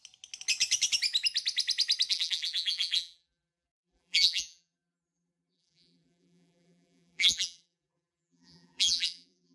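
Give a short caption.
Lovebird giving its long chattering 'ngekek' call.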